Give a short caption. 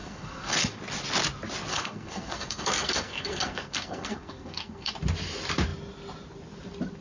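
Irregular clicks, knocks and rattles from someone handling wire dog crates, with light rustling in between.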